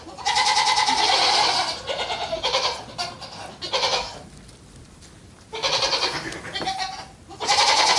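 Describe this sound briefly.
Repeated animal cries.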